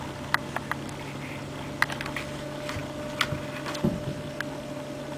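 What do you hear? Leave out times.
Steady low electrical hum with scattered light clicks and taps.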